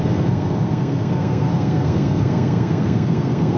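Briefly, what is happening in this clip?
Steady in-flight cabin noise of a passenger airliner: a loud, even low rush of engines and air, with a faint steady hum of tones in it that fades later on.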